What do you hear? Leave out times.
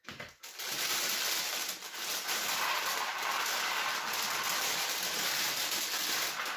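A plastic bag of cardboard jigsaw puzzle pieces crinkling and rattling as it is opened.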